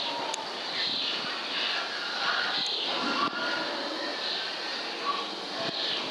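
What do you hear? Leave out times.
Outdoor ambience heard through a rifle scope's built-in microphone: a steady hiss with many small birds chirping throughout, and a few faint clicks.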